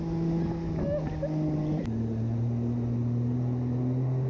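Jet ski engine running at speed while towing a sea biscuit, over a steady rush of spray. About two seconds in its pitch drops suddenly, then creeps slowly back up.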